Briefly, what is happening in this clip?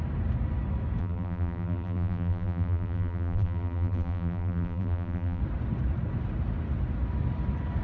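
Cabin noise inside the Shanghai Transrapid maglev train as it speeds up to about 300 km/h: a steady deep rush of air and vibration.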